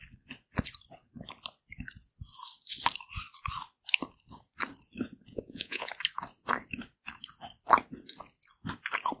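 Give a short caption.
Close-miked biting and chewing of a Pink Pig Bar (Dwaeji-bar), an ice cream bar with a crunchy pink-and-white crumb coating. Crisp crunching crackles come one after another, with short pauses between mouthfuls.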